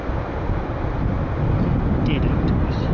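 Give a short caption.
Wind buffeting the microphone: a rough, uneven low rumble over a steady hiss.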